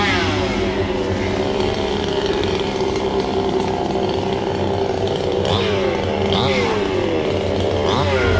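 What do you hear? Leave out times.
A small engine revving up and dropping back several times over a steady running note.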